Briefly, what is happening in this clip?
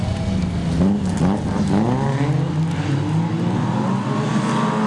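Rally car engine being driven hard through corners, revving up and easing off again and again so the pitch rises and falls repeatedly.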